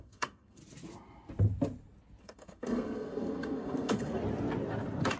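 A few light clicks and knocks, then a steel slide-out drawer running along its runners for about two and a half seconds, stopping with a sharp knock.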